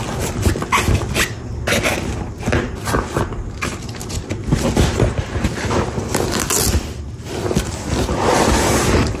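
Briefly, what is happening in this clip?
A backpack and its packaging being handled: irregular rustling and crinkling with sharp knocks.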